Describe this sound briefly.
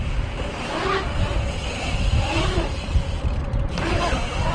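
Steady low wind rumble on the microphone, with a dirt-jump bike's tyres rolling through a concrete skatepark bowl.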